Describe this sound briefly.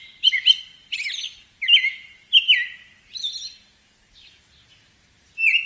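American robin singing.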